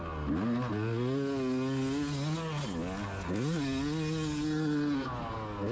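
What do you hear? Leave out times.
Yamaha YZ250 two-stroke dirt bike engine heard on board while riding, revving up and falling off over and over as the throttle is opened and shut.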